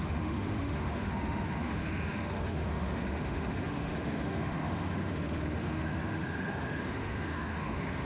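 Motorcycle engines running while riding, heard from the bike under a steady rush of wind on the microphone. Several engine pitches slowly rise and fall.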